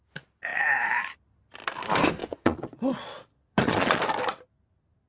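A flat-pack wooden cabinet breaking apart, its panels cracking and clattering down in several separate crashes, with a man's grunts and groans between them.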